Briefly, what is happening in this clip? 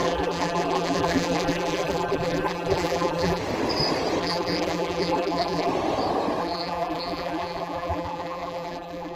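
Passenger train coaches rolling past on the rails.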